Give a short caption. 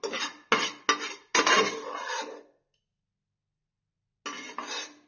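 A metal spoon scraping and knocking against the inside of a pressure cooker pot as it scoops out the cooled roasted masala, in short bursts of strokes with pauses between them.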